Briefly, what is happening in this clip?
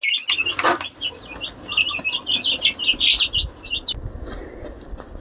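A pig grazing.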